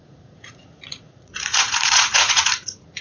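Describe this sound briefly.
Plastic 3x3 speed cube being turned quickly by hand: a few single clicks.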